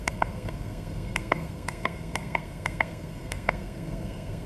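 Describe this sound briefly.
Push buttons on a Leaf e-bike LCD display clicking under a thumb: about twenty quick clicks, many in close pairs, as the wheel-size setting is stepped through.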